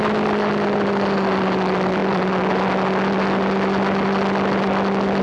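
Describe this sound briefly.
Motorcycle engine running hard on a racetrack at speed, its revs rising and falling in long slow swells through the corners, under a heavy rush of wind on the microphone.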